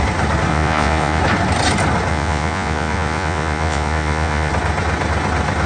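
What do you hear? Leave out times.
Dump truck engine running steadily, a low even sound that holds throughout.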